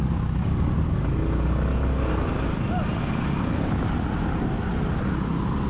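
Yamaha R15 sport motorcycle's single-cylinder engine running steadily as the bike rides along, heard from the rider's seat with a heavy low rumble.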